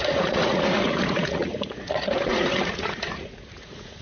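Whisked yogurt poured from a clay bowl into a large pot of hot, browned goat meat: a splattering pour that fades after about two and a half seconds, with a few sharp knocks against the pot.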